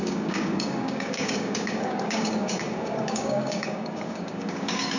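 Irregular metal clinks and light knocks, many in quick succession, from a spring isolator hanger being fitted onto threaded rod at a ceiling anchor.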